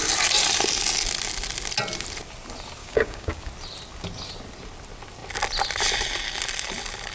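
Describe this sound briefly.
Chicken wings frying in hot oil: a sizzle that comes and goes in three stretches, with a few sharp clicks in between.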